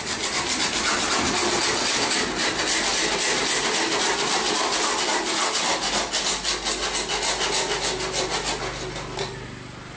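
Hacksaw cutting through grey PVC pipe with quick, even back-and-forth strokes that fade and stop near the end.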